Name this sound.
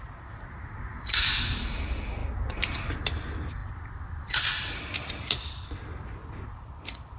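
folding knife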